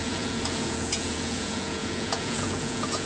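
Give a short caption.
Pork liver sizzling in oil in a wok while a metal spatula stirs it, scraping and clicking sharply against the pan several times. The cooking liquid has boiled off, leaving the liver frying in its oil as it nears done.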